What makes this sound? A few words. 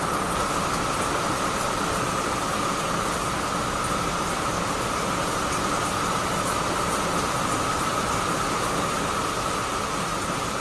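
rain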